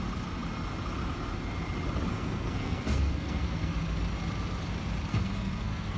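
Steady low rumble of a rear-loader refuse truck's diesel engine mixed with a van driving off, with one loud thump about two and a half seconds in and a smaller knock a couple of seconds later.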